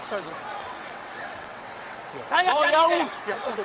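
A man speaks briefly over a low, steady murmur of a stadium crowd. The murmur fills the first couple of seconds before the voice comes in.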